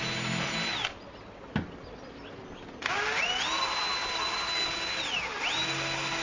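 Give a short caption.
Electric drill with a twist bit boring through a black plastic housing.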